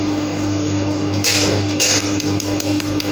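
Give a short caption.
Pulsed laser mold welder firing as filler wire is fed into a mold's seam.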